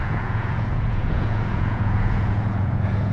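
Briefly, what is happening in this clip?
A man straining with sustained effort-groans and grunts while bending a steel wrench by hand.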